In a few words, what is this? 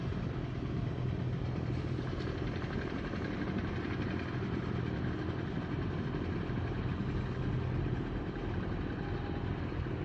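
engine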